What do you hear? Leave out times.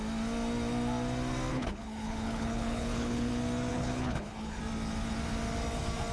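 Renault Clio Williams rally car's four-cylinder engine heard from inside the cabin at full throttle. The pitch climbs through each gear and drops sharply at each of several quick upshifts.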